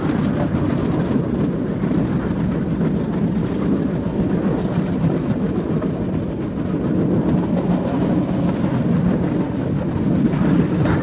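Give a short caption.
Bamboo train (norry) running along the rails: its engine drones steadily, with a few faint clicks from the wheels on the track.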